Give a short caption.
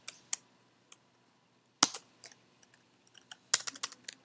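Typing on a computer keyboard: quick runs of keystrokes broken by short pauses, with a few louder single key strikes.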